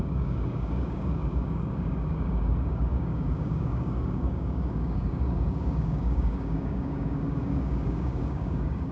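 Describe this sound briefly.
Suzuki Every kei van driving at city speed, heard from inside: the steady drone of its small three-cylinder engine with tyre and road noise.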